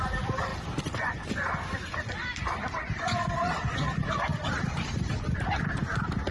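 Horse galloping on soft arena dirt in a barrel race, its hoofbeats coming as repeated dull thuds that run thickest in the second half. People's voices call out over the hoofbeats at times.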